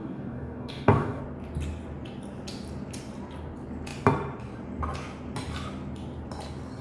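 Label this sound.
eating noodles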